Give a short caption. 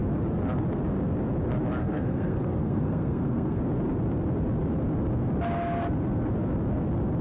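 Steady wind, tyre and engine noise inside a police patrol car travelling at about 130 mph.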